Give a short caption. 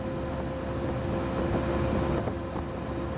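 Mercedes-Benz O-500UA articulated bus's diesel engine heard from inside the rear section while driving: a steady rumble with a whine that slowly rises in pitch, cuts out and comes back several times.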